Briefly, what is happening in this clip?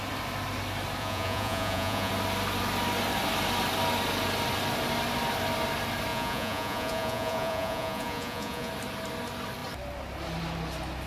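Engine of a slow-moving parade float running steadily, a continuous low drone.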